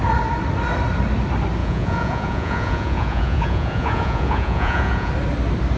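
Steady low rumble of a large indoor hall, with indistinct voices of a crowd in the background.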